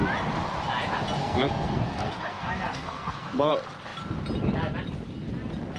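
A man laughs briefly about three and a half seconds in, with scattered voices, over a loud, steady rushing background noise.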